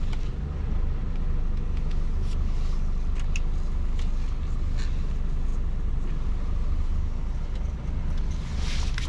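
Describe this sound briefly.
DAF XF truck's diesel engine droning steadily under way, with short sharp sounds now and then.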